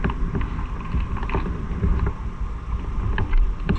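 Motorcycle running at low speed, heard muffled under wind rumble on the microphone, with a few light clicks near the end.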